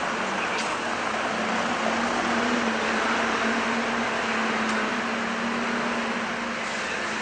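A steady mechanical hum holding one low pitch over the noise of a street.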